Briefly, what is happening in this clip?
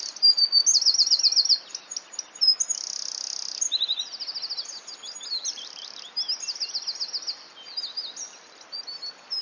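Small songbirds chirping and singing, high-pitched.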